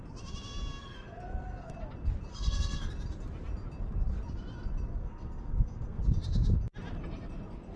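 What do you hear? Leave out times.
Small livestock bleating.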